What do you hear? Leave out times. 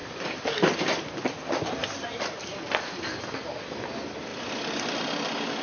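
Irregular knocks and clatter of footsteps and luggage being carried and wheeled.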